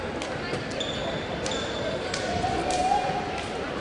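Crowd chatter echoing in a school gymnasium, with a few scattered sharp thumps of balls bouncing on the hardwood floor and a couple of brief high squeaks.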